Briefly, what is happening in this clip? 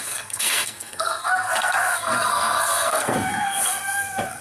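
Roosters crowing several times, with long drawn-out calls, and a few sharp knocks.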